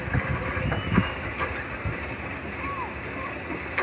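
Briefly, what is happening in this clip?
Rockin' Rabbits kiddie track ride car rolling along its steel track: a steady motor hum and rumble, with occasional knocks and clatter. Voices are heard in the background.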